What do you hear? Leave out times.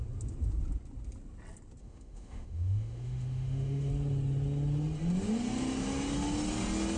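A car's V8 engine, heard from inside the car: a low rumble while cruising.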